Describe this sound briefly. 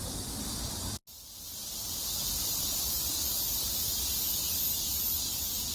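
Steady outdoor background hiss with no clear single source.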